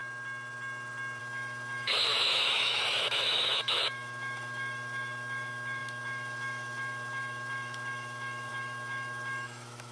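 An Amtrak passenger train gives a steady low hum. Over it a railroad warning bell rings in even pulses about twice a second and stops near the end. About one and a half seconds in, a loud burst of hiss lasts about two seconds.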